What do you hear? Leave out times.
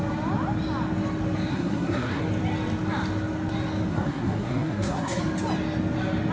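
Whirlpool bubble jets in a baby spa tub churning the water: a steady low rumble of bubbling with a constant hum from the pump motor.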